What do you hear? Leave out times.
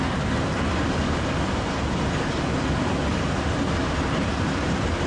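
Steady low rumble and hiss of a metro station interior, with running escalators just ahead; no single event stands out.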